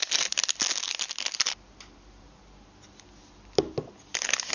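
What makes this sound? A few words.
wrapper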